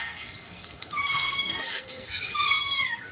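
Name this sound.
pet animal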